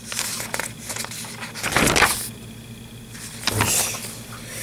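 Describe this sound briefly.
Paper pages of a workbook being flipped and handled: a string of rustles and crinkles.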